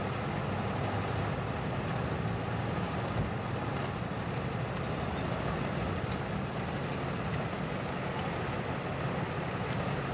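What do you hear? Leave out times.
Tow truck engine running steadily: a continuous low drone, with road traffic noise.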